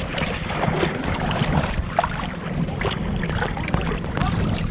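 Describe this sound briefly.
Muffled underwater sound with scattered clicks and knocks from a camera held under the sea.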